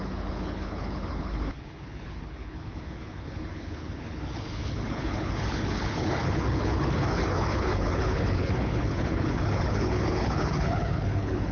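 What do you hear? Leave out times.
V/Line Sprinter diesel railcar pulling out of a platform: a steady engine drone over a low rumble.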